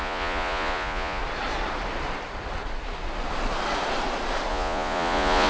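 Waves washing onto a sand beach, with wind buffeting the microphone as a steady deep rumble; the surf swells louder near the end.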